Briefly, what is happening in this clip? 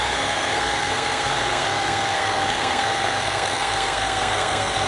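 Cordless DEKTON battery chainsaw cutting through a thick log, its electric motor and chain whining continuously as the chain chews through the wood.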